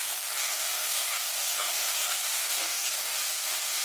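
Chopped onions and ginger-garlic paste frying in hot oil in an aluminium pressure cooker, with a steady sizzle. A metal slotted spoon stirs and scrapes against the pan.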